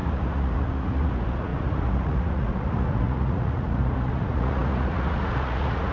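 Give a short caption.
A car driving at highway speed.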